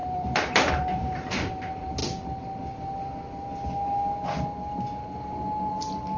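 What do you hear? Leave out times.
Panasonic 16 kg top-load washing machine spinning a load of towels: a steady motor whine rises slowly in pitch as the drum speeds up, over a low rumble. A few short sharp noises cut in.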